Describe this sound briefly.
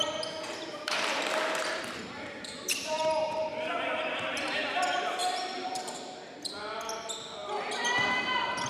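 Live basketball game sounds in a large echoing gym: players and coaches calling out over a ball bouncing on the hardwood floor.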